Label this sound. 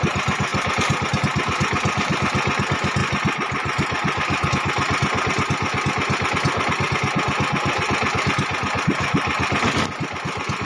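boat engine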